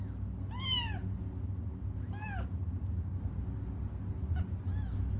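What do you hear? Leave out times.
Newborn kittens mewing over and over in short, high-pitched cries, crying for their absent mother.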